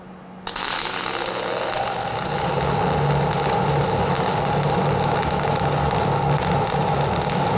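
Dual shield flux-cored arc welding with ESAB 7100 wire on vertical plate, the arc striking about a second in and then crackling steadily with frequent sharp pops.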